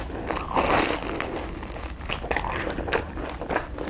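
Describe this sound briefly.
Close mouth sounds of a person biting into and chewing a twisted, cream-filled bread pastry dipped in a white dip.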